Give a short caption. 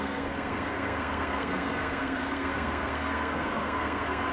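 Class 66 diesel locomotive, with its EMD two-stroke V12 engine, running past hauling a freight train of steel-coil wagons.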